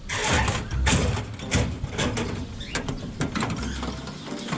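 Crank knob of a coin-operated feed dispenser being turned, its mechanism clicking in a run of sharp, uneven clicks, two or three a second.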